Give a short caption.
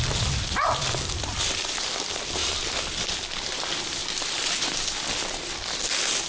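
Hunting dogs barking in short runs of two to five barks.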